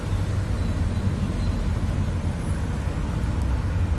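Steady low mechanical rumble, even and unbroken, with no distinct knocks or clicks.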